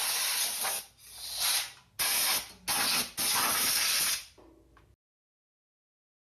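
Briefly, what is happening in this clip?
A hissing spray: one long burst.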